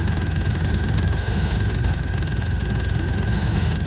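Small DC motor spinning the M&M launcher's wheel at a steady speed, with a thin steady high whine over the running noise, held at its target RPM by a tachometer feedback loop.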